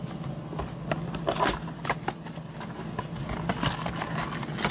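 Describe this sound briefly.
A Topps Chrome trading card blaster box being torn open by hand and its foil packs pulled out: a run of sharp crackles, scrapes and tearing of wrapper and cardboard.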